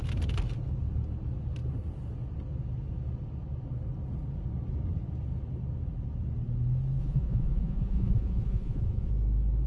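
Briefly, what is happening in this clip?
Steady low drone of a car's engine and tyres heard from inside the cabin on a wet road.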